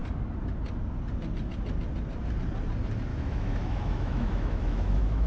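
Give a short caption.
City street traffic: a steady low rumble of passing vehicles that swells and fades as they go by.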